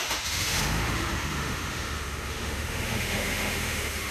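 Mercedes-Benz M103 straight-six engine starting warm, catching within about the first second and settling into a steady idle.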